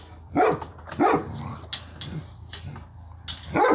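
Husky giving four short barking calls: one at the start, two more within the first second and a half, and one near the end, with a few faint clicks in the gap between.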